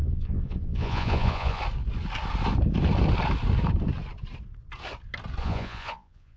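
Wind buffeting the microphone as a heavy low rumble, with a scraping, rustling noise over most of the middle; both die down near the end.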